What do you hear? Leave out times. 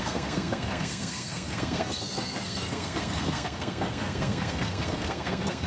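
Loaded covered hopper grain cars rolling past: steel wheels clicking over rail joints in a steady rumble, with brief high-pitched wheel squeals now and then.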